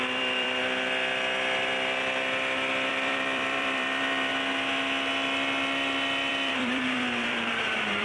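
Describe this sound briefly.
In-car sound of an Alfa Romeo 156 Super 2000 touring car's 2.0-litre four-cylinder race engine at full throttle.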